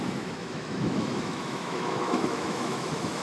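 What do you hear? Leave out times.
Longboard wheels rolling over a concrete parking-garage deck: a steady rumble that swells and fades as the board speeds and slows, with wind rushing over the microphone.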